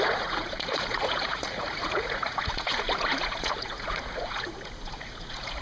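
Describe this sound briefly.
Kayak paddle blades dipping into calm water, each stroke a soft splash with trickling drips.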